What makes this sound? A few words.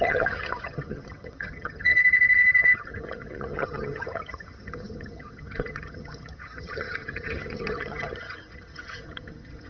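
metal detector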